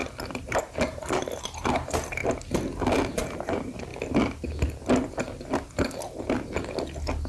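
Close-miked chewing of crumbly chalk with a creamy paste: a dense run of crisp crunches and crackles, several a second.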